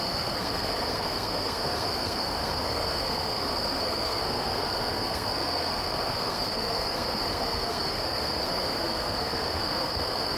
土坂, 達仁鄉台東縣, Taiwan - Late night in the woods
Stream sound, Late night in the woods, Bird call, Insect cry
Zoom H2n MS+XY